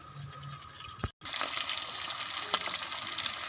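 Battered fish pieces deep-frying in hot oil in a steel karahi, sizzling steadily. The sizzle is quieter at first, cuts out for a moment about a second in, then comes back louder.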